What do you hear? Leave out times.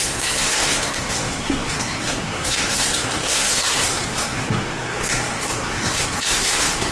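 Foil wrappers of Panini Select football card packs crinkling in repeated short bursts as the packs are handled and opened by hand, with cards sliding against one another.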